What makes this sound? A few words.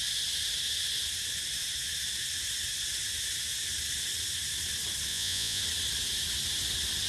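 train horn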